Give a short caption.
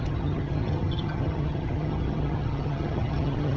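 Metal tongs clinking against a smoker's wire grates and a ceramic plate as smoked ribs are lifted out and set down: a few sharp clinks and taps over a steady low hum.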